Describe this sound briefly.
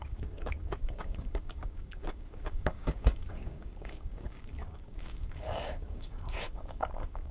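A person chewing mouthfuls of dal khichdi eaten by hand, with wet mouth smacks and a steady run of small clicks.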